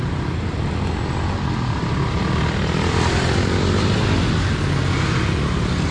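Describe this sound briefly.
Street traffic.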